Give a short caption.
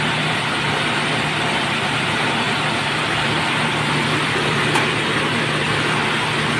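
Shin Nong rice milling machine running steadily, a constant low hum under an even rushing noise.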